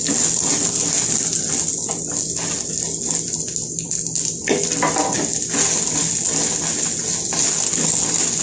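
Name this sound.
frying food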